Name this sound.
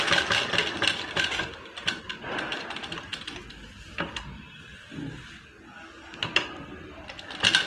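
sewing machine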